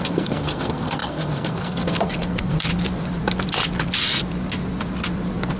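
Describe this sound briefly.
Small clicks and short scrapes of M.2 SSDs being unseated from a laptop's open underside and set down on a wooden desk, a handful of times, with a faint steady hum underneath.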